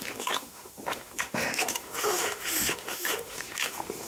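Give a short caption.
Close-up eating sounds of people chewing momos and pani puri: wet smacking and biting with some crunching, a dense, irregular run of mouth clicks.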